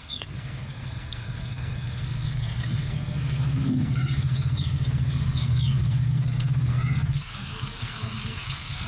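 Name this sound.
rumble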